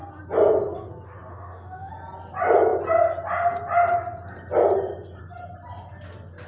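Dogs barking in shelter kennels: one bark about half a second in, a quick run of barks around two and a half to three and a half seconds in, and one more about four and a half seconds in.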